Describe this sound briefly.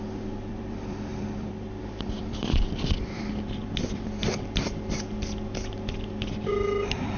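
Ringback tone of an outgoing phone call.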